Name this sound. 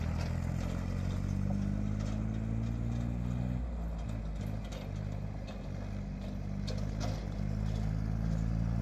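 tractor engine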